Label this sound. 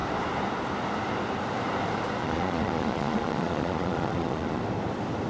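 vehicle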